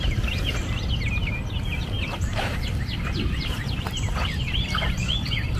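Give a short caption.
Birds chirping and twittering on and off over a steady low rumble.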